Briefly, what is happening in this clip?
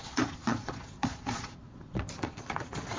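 Sheets of printer paper being handled and loaded into an Epson inkjet printer's rear paper feed: irregular rustling, tapping and clicking of paper.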